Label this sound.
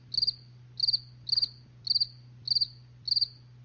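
cricket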